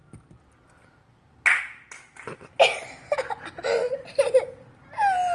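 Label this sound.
child laughter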